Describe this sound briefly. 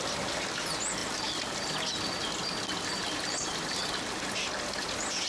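A flock of small finches calling and twittering, with many short high chirps and a repeated short note scattered throughout, over a steady background hiss.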